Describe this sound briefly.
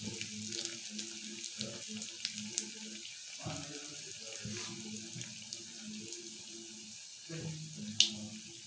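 Urad dal vada batter deep-frying in hot oil.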